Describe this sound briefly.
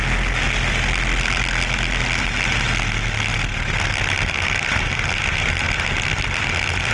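Briggs & Stratton Animal four-stroke single-cylinder kart engine running hard at racing speed, heard from the kart itself with steady wind and road rush.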